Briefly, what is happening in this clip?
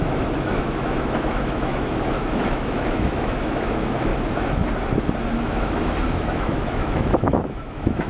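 Double-decker passenger coaches rolling past as the train pulls out of the station.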